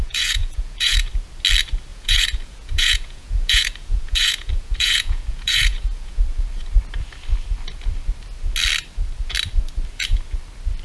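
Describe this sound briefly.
Hand ratchet wrench clicking as bolts are run out of the engine. The clicks come in runs with pauses between, the later runs faster.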